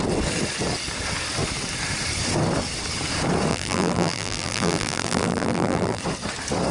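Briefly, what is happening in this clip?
Mountain bike ridden fast down a dirt forest trail, filmed on a body-mounted action camera: wind rushing over the microphone with tyres on dirt and the bike knocking and rattling over bumps.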